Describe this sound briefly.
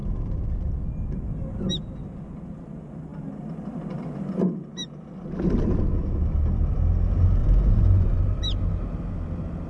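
Steady hum of city traffic from the streets below, with deep rumbles of passing vehicles swelling and fading.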